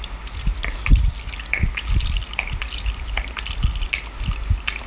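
Soy sauce squeezed from a plastic squeeze bottle into a plastic measuring cup: irregular dripping and bubbly little pops as the liquid pours in, with a low thump about a second in.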